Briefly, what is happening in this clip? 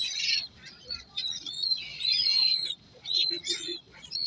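A flock of gulls calling while being fed.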